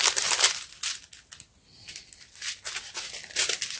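Strip of small plastic sachets of diamond-painting drills crinkling as it is handled and laid down, in crackly bursts with a short lull in the middle.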